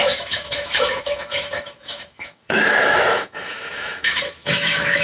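A loose bowel movement into a toilet bowl: stool and gas splashing into the water in irregular bursts with short pauses, the loudest about two and a half seconds in. It is diarrhea brought on by the laxative effect of sugar-free gummy bears.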